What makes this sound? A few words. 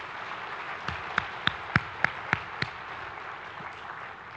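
audience applause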